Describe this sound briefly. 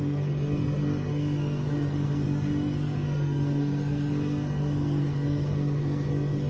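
Speedboat engines running steadily at speed, a loud even drone, over the rush of the boat's wake and wind.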